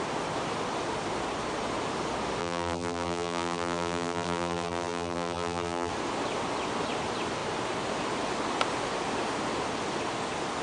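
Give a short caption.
Fast-moving floodwater of a swollen river rushing past, a steady, unbroken hiss of flowing water.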